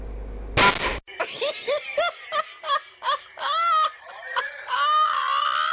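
A loud, short blast about half a second in, followed by a person's voice in a quick run of short rising-and-falling cries and then one longer wavering cry.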